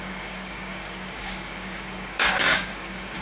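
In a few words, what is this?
hand tool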